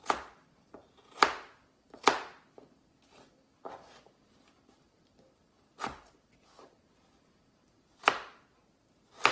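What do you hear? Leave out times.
Kitchen knife cutting raw potatoes into fries on a white cutting board.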